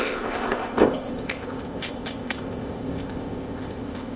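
Eating rice by hand from ceramic dishes: soft squishing of the food and light clicks of fingers and dishes, with a short scrape at the start and a sharp clink about a second in.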